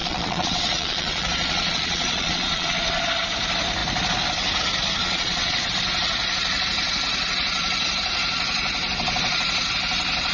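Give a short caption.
Engine-driven homemade circular sawmill running steadily, its large blade ripping through teak logs with a constant engine drone and blade whine.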